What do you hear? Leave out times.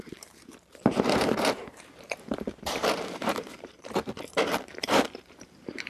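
Close-miked mouth sounds of a person biting and chewing cheese pizza.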